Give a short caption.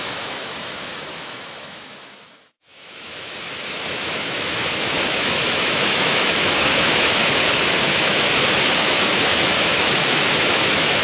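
Water pouring over a stone ledge and churning into white foam below: a steady rush of falling water.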